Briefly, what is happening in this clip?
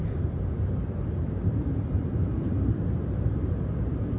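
A TTC UTDC CLRV streetcar running along the line, heard from inside the car: a steady low rumble.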